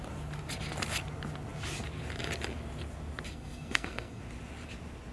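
A steady low hum with scattered clicks and short rustles from a handheld camera being moved, with a sharp click right at the start.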